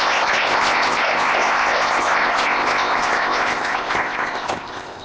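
Audience applauding with a dense patter of many hands clapping, which fades out about four seconds in.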